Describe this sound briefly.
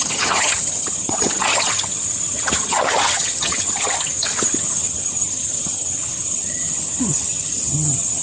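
Water splashing and sloshing in the shallows as a hooked snakehead (haruan) is fought and landed.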